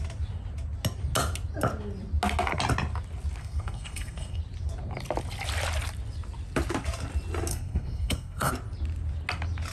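Cleaver knocking on a wooden chopping block, a handful of irregular sharp strikes. About five and a half seconds in, water is poured from a plastic dipper into a plastic basin.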